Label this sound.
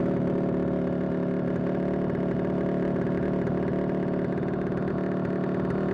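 motorcycle engine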